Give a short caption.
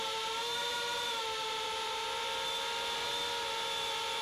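FPV quadcopter's brushless motors and propellers whining steadily in flight, recorded on board the quad. The pitch wavers a little up and down with the throttle.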